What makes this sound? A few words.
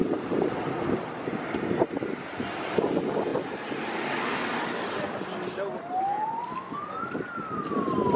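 siren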